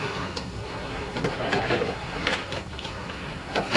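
Cardboard Happy Meal boxes being handled and moved about: scattered light knocks and rustles.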